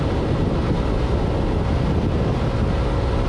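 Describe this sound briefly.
Royal Alloy GT150 scooter's engine running steadily at cruising speed, with wind rushing over the microphone.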